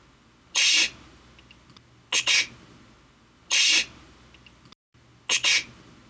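Short breathy hissing bursts in a repeating rhythm: a quick double puff, then a longer single puff, about every three seconds, over a faint low hum.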